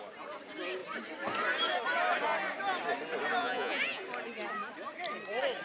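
Many high children's voices chattering and calling out at once, overlapping, with no clear words. There is a sharp knock about five and a half seconds in.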